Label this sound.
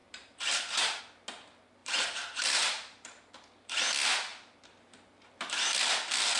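impact driver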